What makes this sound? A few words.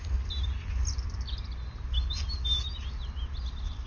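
bird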